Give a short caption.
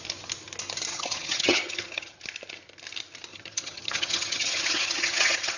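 Foil-lined wrapper of a dark compound chocolate slab crinkling as it is opened by hand.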